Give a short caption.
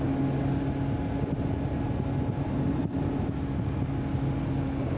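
Honda CB400 Super Four's inline-four engine running while riding, with wind noise.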